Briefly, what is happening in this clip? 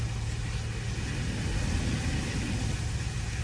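Car engine and road noise heard from inside the cabin while driving on a snowy road.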